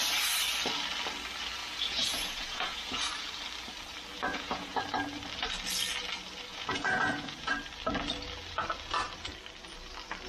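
Wooden spoon stirring and scraping sliced carrots in a little soy sauce and water in a stainless steel wok, over a soft sizzle that fades. From about three and a half to nine and a half seconds in, the spoon clicks and knocks against the pan several times.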